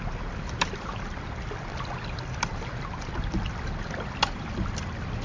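Steady rushing of running water, with a handful of sharp cracks scattered through it.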